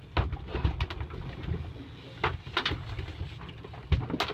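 Irregular sharp knocks and thumps on a boat deck as a landed tuna is handled.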